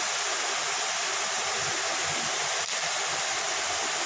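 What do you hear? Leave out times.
Steady hiss of background noise.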